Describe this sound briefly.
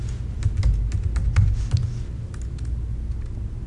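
Computer keyboard keys tapped in short, irregular runs as a password is typed, over a steady low hum.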